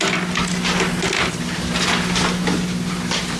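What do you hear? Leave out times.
Paper rustling and shuffling as sheets are handled and pages turned, with scattered light knocks, over a steady low hum.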